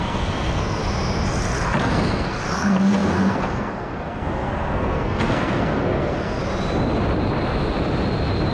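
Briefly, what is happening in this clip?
Go-kart running at speed around an indoor track, heard from the driver's seat: a steady, loud mix of the kart's drive and its tyres on the track surface.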